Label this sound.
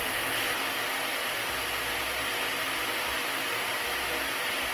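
hair dryer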